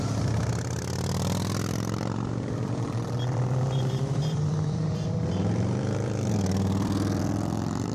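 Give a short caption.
A procession of motorcycles riding past one after another, engines revving and rising in pitch as each accelerates away, their notes overlapping.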